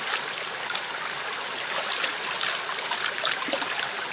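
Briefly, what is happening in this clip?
Small creek running over rocks, a faint steady water sound.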